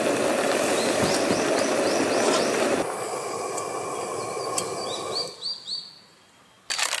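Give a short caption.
Instant ramyeon boiling hard in a camping pot.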